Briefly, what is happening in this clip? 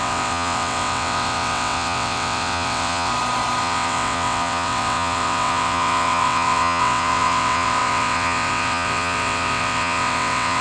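Swiitol 18-watt diode laser engraver running as its head travels over the board: a steady whirring hiss with a thin, steady whine.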